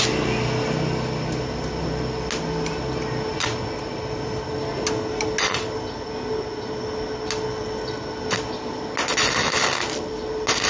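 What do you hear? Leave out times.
Stick (arc) welding on steel plate: first a few sharp clicks and short crackles as the rod is struck against the metal.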